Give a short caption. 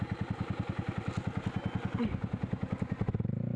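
Yamaha sport motorcycle's engine idling with a steady, even pulse.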